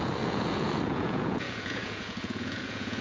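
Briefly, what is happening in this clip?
Adventure motorcycle riding along a gravel road, the engine note mixed with wind and tyre rush on the bike-mounted microphone.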